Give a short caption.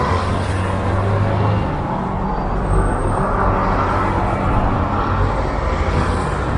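City street traffic: cars and motorcycles driving through an intersection, a continuous wash of engine and tyre noise.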